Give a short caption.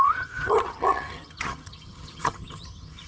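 An animal call.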